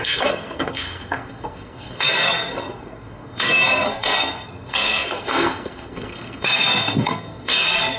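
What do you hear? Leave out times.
Hammer blows on the sleeve-pulling tool in a Ferrari 330 Colombo V12's aluminium block, about a dozen sharp strikes spaced irregularly, each leaving a metallic ring. The blows drive the wet cylinder sleeve down into its seat; a real sharp sound is the sign that the sleeve has reached the bottom in the block.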